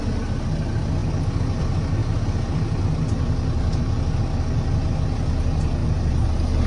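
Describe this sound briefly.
JCB 4CX backhoe loader's four-cylinder diesel engine running steadily, heard from inside the cab, with a few sharp clicks.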